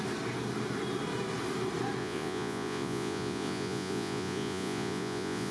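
A steady, unbroken low roar, even in level throughout, with faint voices in the background.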